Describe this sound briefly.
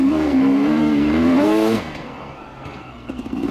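A 300RR two-stroke dirt bike's engine being ridden, its revs rising and falling under throttle.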